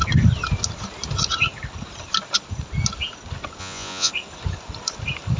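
Scattered short bird chirps over sharp little clicks and low rustling from hands knotting a rope around a clay toddy pot. The rustling falls away after about a second and returns near the end.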